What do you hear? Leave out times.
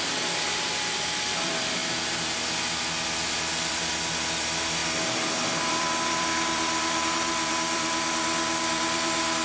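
CNC benchtop mini-mill running an automated cut in aluminum with a quarter-inch high-speed steel end mill.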